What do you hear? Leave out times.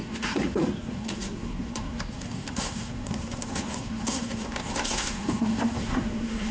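Hard plastic panels of an Olymplast ODC 03 M drawer cabinet knocking and clattering as they are handled and fitted together.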